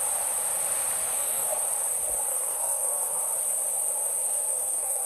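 Steady high-pitched insect chirring over the even rush of mountain river water.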